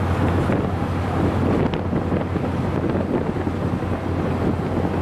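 Wind buffeting the microphone on the deck of a ferry under way, over the steady low hum of the ship's engines.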